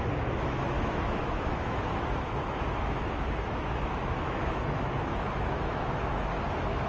пл. Революции, Челябинск, Челябинская обл., Россия - The main square of Chelyabinsk. Lenin monument. Big traffic cars.
The main square of Chelyabinsk. Lenin monument. Big traffic cars.
Zoom F1 + XYH6